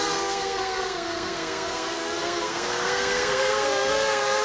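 QAV250 mini quadcopter's brushless motors and propellers whining, several close pitches sounding together. The pitch sags over the first second or so and rises again about three seconds in as the throttle changes.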